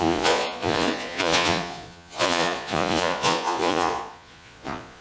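Metal pots and lids clattering as someone rummages in a kitchen cabinet: a run of knocks and clanks for about four seconds, then a single knock near the end.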